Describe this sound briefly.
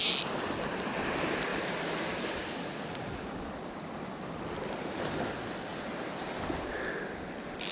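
Small waves washing on a shallow sand flat, with wind buffeting the microphone.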